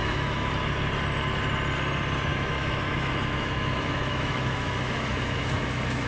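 Suzuki KingQuad 750 ATV's single-cylinder engine running steadily at cruising speed while riding along a gravel trail.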